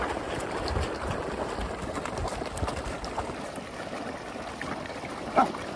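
A dense shoal of carp churning at the water surface: steady wet splashing and gurgling, with small slaps and clicks as the fish jostle and gulp at the surface. A single short, loud sharp sound cuts in about five and a half seconds in.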